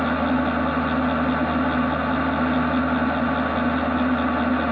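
Machining centre spindle running at a steady speed, driving a long vibration-dampened boring bar that cuts grey cast iron: a loud, steady machine hum with one strong constant tone.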